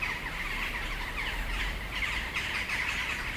lippstadt, friedrichstraße, crows tree
in the evening. crows gathering in two trees along the silent water arm of the lippe river
soundmap nrw - social ambiences and topographic field recordings